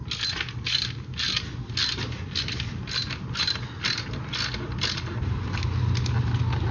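Socket ratchet wrench clicking as its pawl runs back between strokes on a bolt, a short click burst about twice a second, stopping about four and a half seconds in.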